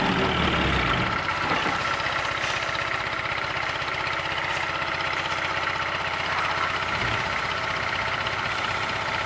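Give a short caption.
Loaded six-wheel dump truck's diesel engine running as the truck moves slowly across a dirt lot and reverses over the soil piles.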